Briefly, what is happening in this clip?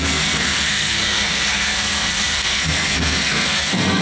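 Automatic empanada/turnover forming line running.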